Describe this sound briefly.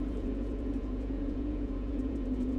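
Narrowboat's diesel engine running steadily under way, heard from inside the boat as an even low drone.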